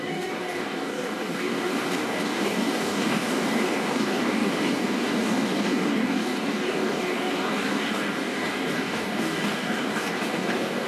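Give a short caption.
Freight wagons of a long mixed freight train rolling past close by: steady rumble and wheel-on-rail noise with a thin, steady high squeal running under it.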